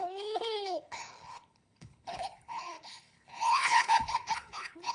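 A young child laughing and babbling in high-pitched bursts, with short gaps between them.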